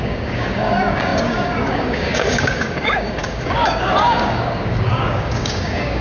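Fencing bout: a few sharp metallic clashes of blades and foot strikes on the metal strip, the loudest cluster about two seconds in, with raised voices echoing in a large hall.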